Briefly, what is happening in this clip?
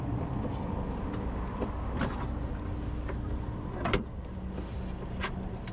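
A few small clicks and handling noises as an ignition module's plastic wiring connector and test probe are worked by hand.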